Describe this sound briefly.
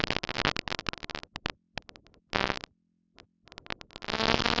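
Electric motor and propeller of a Bixler model plane heard through its onboard camera, buried in loud rough wind noise that cuts out briefly several times.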